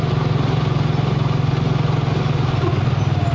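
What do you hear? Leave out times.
Mitsubishi Fuso 220PS self-loader truck's diesel engine running steadily as the truck drives slowly along a dirt road under the load of a crawler excavator.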